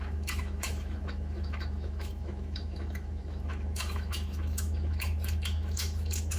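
Close-miked chewing of a Vietnamese summer roll with a tough rice-paper wrapper: many small, irregular wet mouth clicks over a steady low hum.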